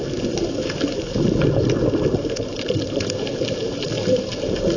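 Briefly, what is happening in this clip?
Muffled underwater sound as heard through a camera housing: a scuba diver's regulator breathing.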